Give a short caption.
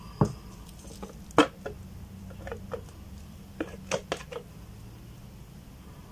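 A stirring stick scraping and tapping inside a flexible plastic mixing jug as the last of the mixed resin is scraped out.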